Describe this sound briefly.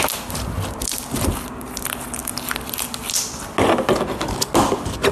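Pink homemade slime squeezed, pressed and stretched in the hands, giving irregular crackling pops and clicks.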